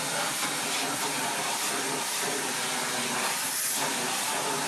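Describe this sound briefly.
Vacuum cleaner running steadily through its hose and brush attachment as it is drawn over a dog's coat: a steady motor hum with a rush of air, surging louder and hissier a few short times.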